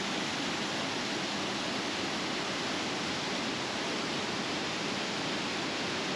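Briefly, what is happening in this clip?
A 70-foot waterfall rushing, a loud and unchanging wash of falling water.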